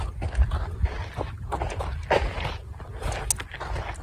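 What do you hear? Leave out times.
Footsteps crunching on a dry, gravelly dirt trail at a steady walking pace.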